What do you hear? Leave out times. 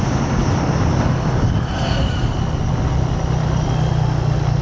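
Motorcycle engine running steadily at cruising speed, with road and wind noise.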